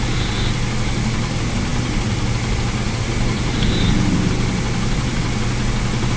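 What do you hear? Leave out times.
Low room tone: a faint steady low hum with hiss, with a few brief, faint high blips scattered through it.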